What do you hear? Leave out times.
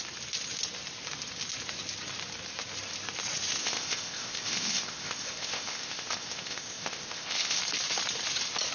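Scattered light clicks and taps of a wooden pestle and a bamboo stick working in a coconut-shell bowl.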